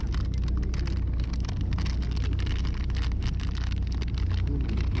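A fishing boat's engine rumbles steadily under wind noise, with a dense patter of small ticks and clicks over it.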